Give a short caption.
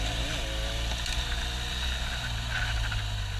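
BMW R1200GS's boxer-twin engine running on a gravel track under changing throttle, its pitch rising and falling through the ride, over wind and road noise, with a few sharp knocks.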